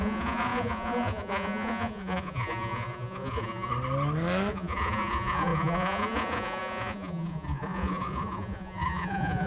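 Drift car's engine revving hard, rising and falling in pitch about three times as the car slides sideways, with tyre skid noise underneath.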